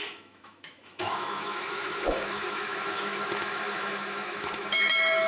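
KitchenAid stand mixer with its wire whisk: a few clicks and clunks as the whisk is fitted, then the motor starts suddenly about a second in and runs steadily, beginning to beat egg whites in a steel bowl. A short ringing ding near the end.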